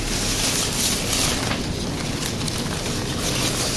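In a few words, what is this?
plant leaves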